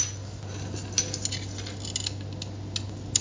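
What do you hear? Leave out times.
Small clicks and taps of a thin flat ribbon cable being handled and fitted into the power-switch board connector on a laptop motherboard.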